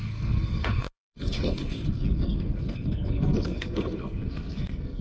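Wind buffeting the microphone on an open boat deck, a steady low rumble with a few short clicks on top. It cuts out completely for a moment about a second in.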